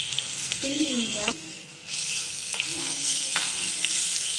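Ginger-garlic paste frying in hot oil with mustard seeds and curry leaves in a nonstick pan, sizzling steadily as it is stirred with a wooden spatula. The sizzle dips briefly about one and a half seconds in, then comes back louder with a few crackles.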